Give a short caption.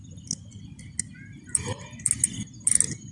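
Rod-and-reel handling sounds while a hooked fish is being played.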